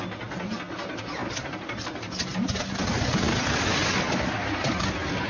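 Vintage fighter plane's piston aero engine being started with its cowling off, firing unevenly with pops and flames from the exhaust stacks, then catching and running up louder about three seconds in as the propeller spins up.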